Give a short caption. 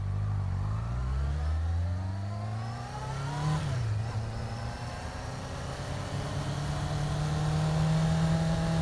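1999 Yamaha YZF-R6 600 cc inline-four engine heard onboard in a tunnel.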